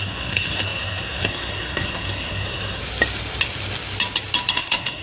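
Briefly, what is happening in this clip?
A steel ladle scraping and clinking against a steel plate and an aluminium cooking pot as spices are scooped into frying guar beans.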